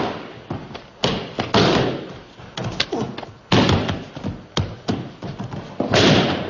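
Aikido throws and breakfalls: bodies hitting the tatami mats in about five heavy thuds, with lighter taps and slaps between them, each thud trailing off in a short echo.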